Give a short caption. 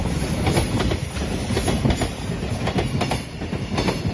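Long JR container freight train, hauled by an electric locomotive, passing close by.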